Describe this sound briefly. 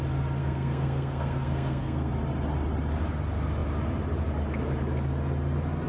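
Heavy vehicle engines running at a worksite.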